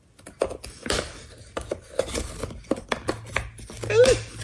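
Wooden pieces of a peg puzzle clicking and knocking against the wooden puzzle board as a small child handles them and fits them into their slots: a scatter of light taps and clacks. A short voice sound with a sliding pitch comes near the end.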